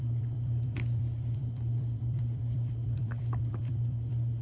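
A steady low hum, with one sharp click about a second in and a few faint handling noises.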